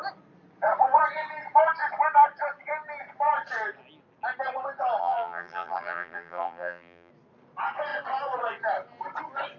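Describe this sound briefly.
A person's voice talking in short phrases separated by brief pauses, with a thin, telephone-like sound.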